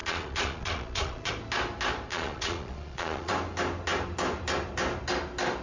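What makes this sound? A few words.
hammer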